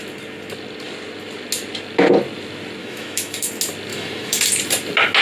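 Stiff plastic battery packaging being twisted and torn open by hand: one sharp snap about one and a half seconds in, then a run of crinkling and crackling plastic toward the end.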